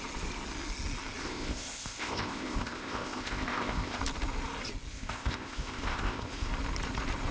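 Mountain bike descending a dirt and gravel trail: heavy wind rumble on the camera microphone with tyres crunching over loose dirt and small rattles and clicks from the bike over bumps. The noise dips briefly twice, about one and a half and four and a half seconds in.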